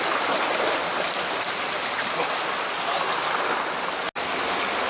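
Seawater washing and splashing against shoreline rocks, a steady rush, briefly cutting out about four seconds in.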